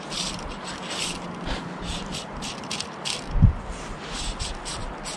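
Fly line being stripped in by hand through the rod guides: a run of short, soft swishes a few times a second, with one dull knock about three and a half seconds in.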